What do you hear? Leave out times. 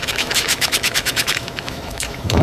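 Ratchet wrench clicking faintly as it backs out the piston oil-jet bolts in a Toyota 2AZ-FE engine block.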